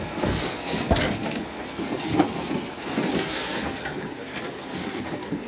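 Wind buffeting the microphone over river water lapping at the shore, with a sharp knock about half a second in and a few fainter knocks after it.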